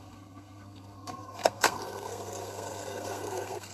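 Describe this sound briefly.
Old Samsung front-load washing machine taking in water for its final rinse: a steady rush of water through the detergent drawer into the drum, over a low hum.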